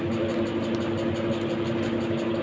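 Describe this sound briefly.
A steady machine hum, unchanging throughout, with now and then a brief crinkle of plastic biscuit wrappers being handled.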